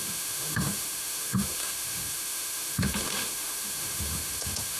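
A few scattered knocks on a tabletop or microphone stand, heard through close desk microphones, each with a low thud, then two quick sharp clicks near the end.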